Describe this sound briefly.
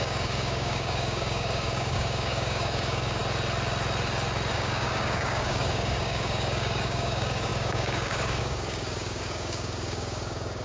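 A Honda 2800 generator runs steadily throughout.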